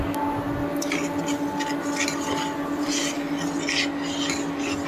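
A metal spoon stirring hot milk in a metal pot, with short repeated scrapes and swishes as the spoon moves through the milk and against the pan, over a steady low hum.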